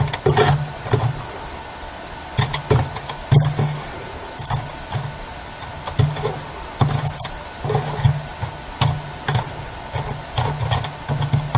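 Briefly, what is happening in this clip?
Small clicks, taps and scrapes of lens parts and a small screwdriver being handled while a Sigma 10-20mm lens is reassembled.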